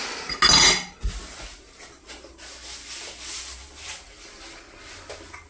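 A man chewing a mouthful of pasty and wiping his mouth with a paper napkin: soft rubbing and rustling, after a short loud burst of noise about a second in.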